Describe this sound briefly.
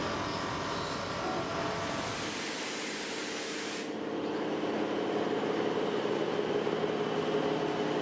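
Steady drone of factory machinery.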